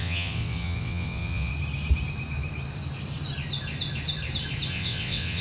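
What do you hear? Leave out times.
Outdoor springtime ambience of songbirds.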